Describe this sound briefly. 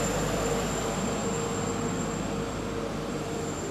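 Tram running along the street.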